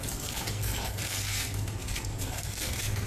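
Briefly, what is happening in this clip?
Aluminium foil crinkling as it is peeled off a tub of frozen ice cream, in several irregular rustles.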